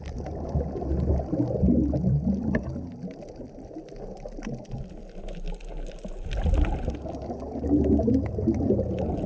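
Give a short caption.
Scuba breathing through a regulator, heard underwater.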